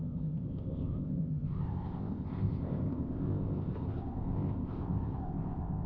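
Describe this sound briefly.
BMW 335's engine heard from inside the cabin while drifting.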